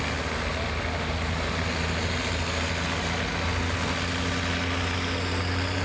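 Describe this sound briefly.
Turbocharged International Harvester farm tractor's diesel engine running hard under load while pulling a weight-transfer sled.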